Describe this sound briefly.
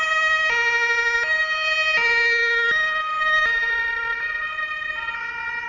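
German two-tone emergency-vehicle sirens (Martinshorn) on ambulances, switching back and forth between a high and a low note. Vehicle and tyre noise comes first.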